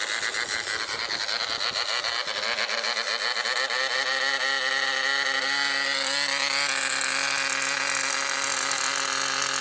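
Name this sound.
model diesel engine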